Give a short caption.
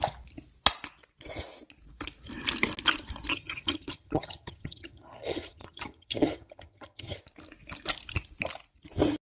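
Close-miked wet mouth sounds of someone slurping and chewing saucy noodles: irregular smacks, sucks and clicks.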